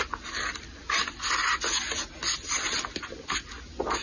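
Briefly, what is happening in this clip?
A few short, faint rustles of paper pages being turned in a softcover workbook.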